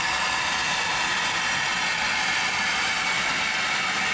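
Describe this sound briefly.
GWR Manor class 4-6-0 steam locomotive No. 7822 drawing slowly into a station with its train, a steady loud hiss with high ringing tones over it.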